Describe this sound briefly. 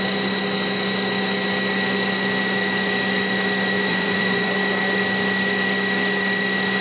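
Fecon forestry mulcher on a compact track loader, running its belt-driven rotor at steady speed.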